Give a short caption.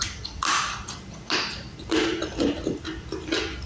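Close-up chewing of raw leunca (black nightshade) berries.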